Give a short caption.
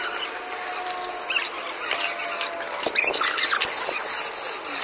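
Hand tools scraping and smoothing wet concrete.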